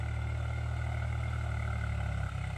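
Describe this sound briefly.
Swaraj 735 FE tractor's three-cylinder diesel engine running steadily under load while puddling a flooded paddy field on cage wheels.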